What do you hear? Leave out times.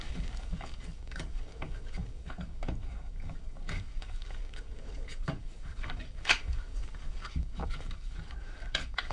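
Irregular small clicks and light knocks of hands working a one-handed bar clamp against a wooden chair frame, tightening it on a glued joint.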